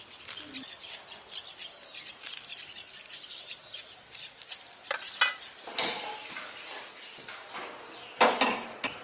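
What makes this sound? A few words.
birds and stove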